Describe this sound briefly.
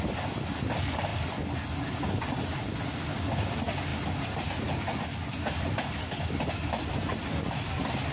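A passenger train running on the line, heard from an open coach door: a steady rumble of wheels on rails with clickety-clack over the rail joints.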